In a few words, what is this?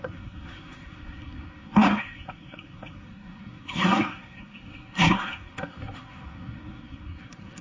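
fuel draining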